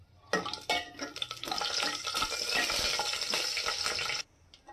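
Dried red chillies, cumin and coriander seeds sizzling in hot oil while a steel ladle stirs and scrapes around an aluminium pot. It starts about half a second in and cuts off abruptly near the end.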